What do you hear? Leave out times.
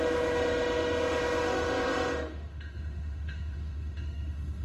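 Locomotive air horn sounding a chord in three blasts: a long one, a short one.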